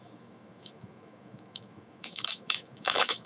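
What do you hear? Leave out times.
Small plastic clicks and crinkles of a lipstick tube and its packaging being handled, scattered and irregular.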